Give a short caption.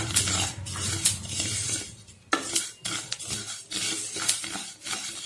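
Wooden spatula stirring sesame seeds as they dry-roast in a kadhai: quick, irregular scrapes against the pan with the rustle of the seeds being pushed around.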